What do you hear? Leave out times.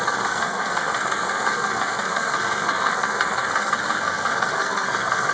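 An engine running steadily with a fast, even pulse.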